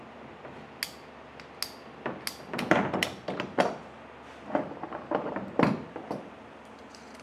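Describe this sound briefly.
Hand-held PVC pipe cutter squeezed in repeated strokes, clicking and crunching as its blade bites through a length of white PVC pipe.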